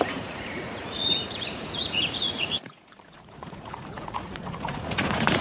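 Birds chirping over a faint outdoor ambience, cut off suddenly about halfway through. After a brief silence, the hoofbeats of a group of ridden horses on dry ground fade in and grow louder.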